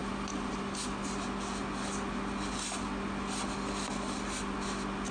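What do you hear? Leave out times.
Overhead projector's cooling fan and motor running with a steady hum.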